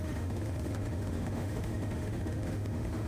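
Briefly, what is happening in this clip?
Boeing 737 jet engines at takeoff thrust, heard inside the cabin as a loud, steady low rumble during the takeoff roll and lift-off.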